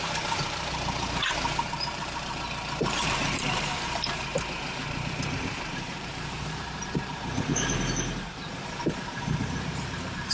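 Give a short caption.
Inside the cab of a Toyota Hilux moving slowly over a rough, rocky dirt track: a low, steady engine and road rumble, broken by many short, sharp knocks and rattles as the vehicle jolts over the stones.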